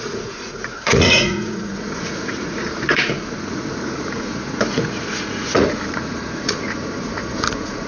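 Countertop oven door shut with a loud metallic clunk and a short ring about a second in, followed by a steady low hiss and a few lighter knocks and clicks.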